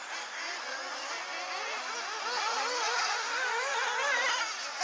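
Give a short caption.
Several radio-controlled off-road buggies racing, their small high-revving motors whining, the overlapping pitches rising and falling as they accelerate and brake.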